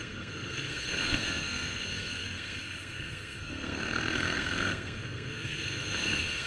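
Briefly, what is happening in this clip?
Dirt bike engine under hard riding, revving up and dropping back again and again as the rider opens and closes the throttle.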